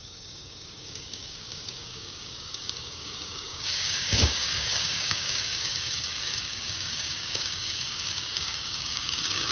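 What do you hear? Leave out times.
Model electric train running on sectional track.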